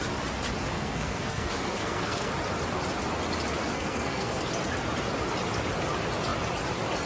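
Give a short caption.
Hot-spring water running steadily into the bath: an even splashing hiss with a few faint ticks.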